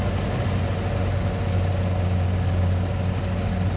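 Kubota combine harvester's diesel engine idling steadily, a constant low hum.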